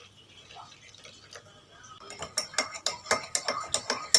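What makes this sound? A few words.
pouring and stirring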